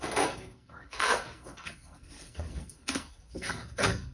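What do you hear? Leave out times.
A tall cardboard box being opened and rummaged in by hand: flaps and packing scraping and rustling, with scattered clicks and knocks and several longer spells of rustling.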